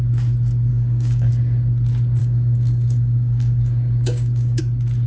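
Fingers poking dimples into oiled focaccia dough, making soft wet squishes and little sticky clicks, the sharpest two a bit over three and a half seconds in. A steady low hum runs underneath throughout.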